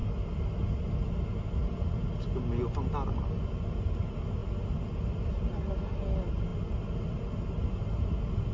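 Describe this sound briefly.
Steady low rumble inside a car's cabin from the running vehicle.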